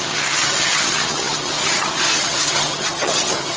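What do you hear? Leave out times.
Hands folding a sheet of laminated Danish pastry dough on a floured countertop: soft rubbing and brushing.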